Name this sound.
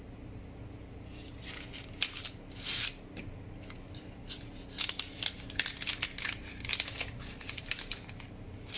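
parchment paper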